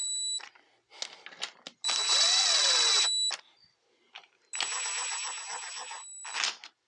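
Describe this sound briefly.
Cordless DeWalt impact driver spinning gearbox cover bolts in with a Torx socket.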